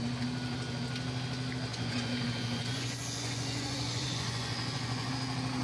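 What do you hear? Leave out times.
A concrete mixer's single-cylinder diesel engine running steadily, its pitch shifting slightly now and then.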